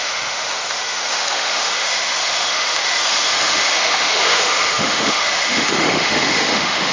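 Fendt 720 Vario tractor pulling a grain trailer across the field, its six-cylinder engine running steadily under load with a thin, steady high whine. It grows gradually louder, with low gusty rumbling in the second half.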